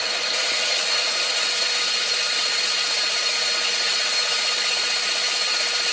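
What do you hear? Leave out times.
Metal lathe running, taking the final finishing cut on a round boss turned on a rectangular bar: a steady machine whine with a hiss of the tool cutting.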